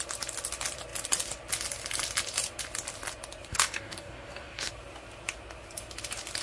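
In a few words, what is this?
plastic wrapper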